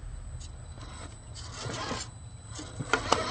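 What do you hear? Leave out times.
Electric RC rock crawler built on a Redcat Wendigo chassis, its motor and gears whirring faintly in short spurts as it crawls over rocks.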